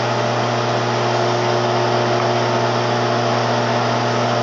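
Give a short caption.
LG 1200-watt microwave oven running, a steady, unchanging hum.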